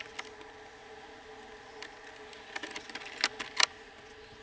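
Clicks and knocks from handling a hard plastic cargo case and its mounting hardware: a few light clicks about two to three seconds in, then two sharper knocks just before four seconds, over a steady hum.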